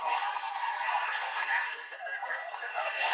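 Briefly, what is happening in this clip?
CB base station radio's speaker putting out steady static, with faint garbled voices coming in on skip. The sound is thin and tinny, with no bass.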